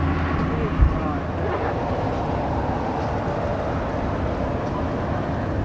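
Distant BNSF freight train running on the track below a bluff: a steady low rumble that stops with a sharp thump about half a second in, then a steady, even background noise.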